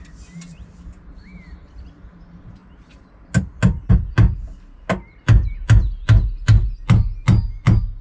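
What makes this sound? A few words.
hammer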